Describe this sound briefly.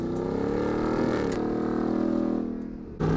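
Ram 1500 TRX's 6.2-litre supercharged HEMI V8 revving under hard off-road driving, its pitch climbing and falling again and again as the throttle is worked.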